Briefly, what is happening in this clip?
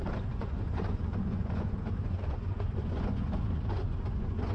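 Narrow-gauge 2-6-2 steam tank locomotive running along the line, heard from the footplate. The engine working and the wheels on the rails make a loud, steady rumble with a dense run of clicks and knocks.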